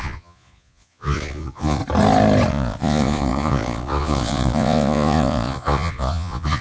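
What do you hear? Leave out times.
Big cats roaring during a fight.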